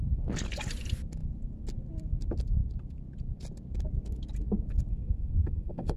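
Water sloshing and a keep net rustling as a hand works in the net over the side of a boat, with a short splash about half a second in and scattered small knocks and clicks, over a low steady rumble.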